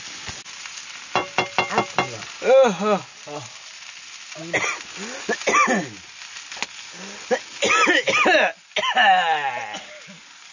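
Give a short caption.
Green vegetables sizzling in a black iron wok over a wood fire: a steady frying hiss, with several loud scraping squeaks that slide in pitch as the greens are stirred with a wooden spatula against the iron.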